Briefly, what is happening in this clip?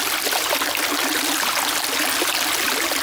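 Shallow stream running fast over and between rocks: a steady, unbroken rush of water.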